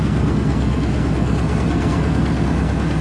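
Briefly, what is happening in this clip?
Beko WTK104121W front-loading washing machine running with its drum turning under an unbalanced load, a low steady rumble.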